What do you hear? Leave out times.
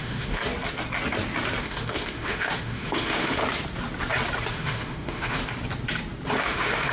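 Tissue paper packing rustling and crinkling as it is handled, in scattered short crackles.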